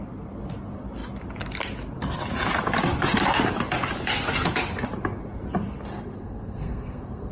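Plastic and foil ramen sachets crinkling, with small taps as they are handled and set down on a wooden table. The rustling is loudest in the middle, with one sharp tap a little past halfway.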